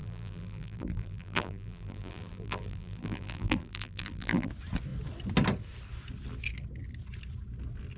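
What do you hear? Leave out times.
Boat's engine idling with a steady low hum, under scattered sharp knocks and taps from fishing gear and catch being handled on the fiberglass deck.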